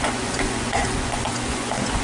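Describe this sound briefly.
Small metallic clicks and taps as guitar strings and hex keys are handled against a Floyd Rose floating bridge during re-stringing.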